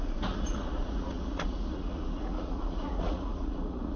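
Mercedes-Benz Citaro city bus's diesel engine idling with a steady hum. A few sharp clicks or knocks in the first couple of seconds sit on top of it.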